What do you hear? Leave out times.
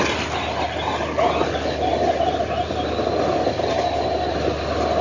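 Traxxas RC car spinning donuts on grass: the motor whines up and down in waves as it circles, over the churn of tyres tearing through turf and leaves.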